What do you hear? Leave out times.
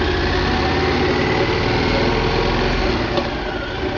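Triumph Thunderbird motorcycle engine running under way on a slow ride.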